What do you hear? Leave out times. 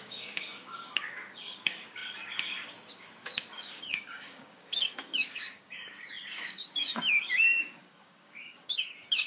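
Oriental magpie-robin singing: bursts of varied whistled notes and chirps that slide up and down in pitch, with short pauses between phrases.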